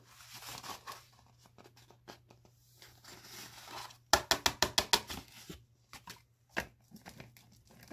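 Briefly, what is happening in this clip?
Crinkling and tearing handling sounds.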